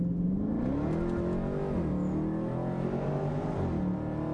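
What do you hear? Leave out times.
Dodge Charger's V6 engine, fitted with a Flowmaster Super 44 exhaust, accelerating.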